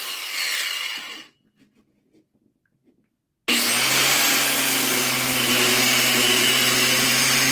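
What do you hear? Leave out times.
Electric power saw cutting an access hole through a wall in four runs.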